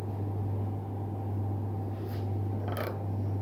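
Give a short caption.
Steady low machine hum, like a motor or appliance running, with a few faint scattered clicks.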